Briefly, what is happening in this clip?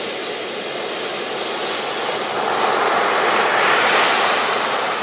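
Ocean surf.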